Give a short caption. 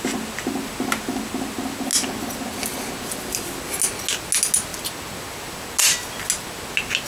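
Scattered sharp metallic clicks and taps of pliers crimping the hub of a small stamped metal vent fan onto a motor shaft.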